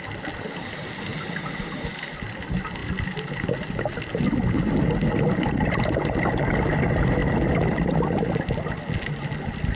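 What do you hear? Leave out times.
Scuba regulator breathing underwater.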